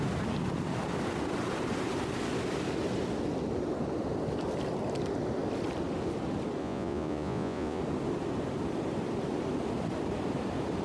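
Ocean surf breaking and washing up onto the beach, a steady rushing wash of water.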